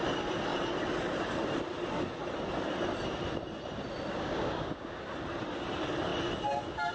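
Ride-on miniature railway train running along its track, heard from aboard: a steady rumble and clatter of wheels on rails. Near the end come two short pitched toots, the loudest sounds.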